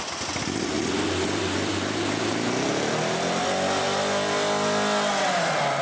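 Lada Zhiguli's carburetted four-cylinder engine revved hard. The pitch climbs over the first few seconds, holds at high revs, then drops near the end.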